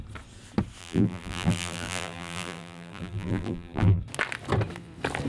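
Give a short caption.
A string of short thuds, knocks and clicks from footsteps and a car door being opened and shut.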